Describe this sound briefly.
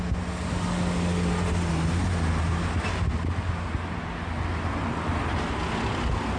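Road traffic.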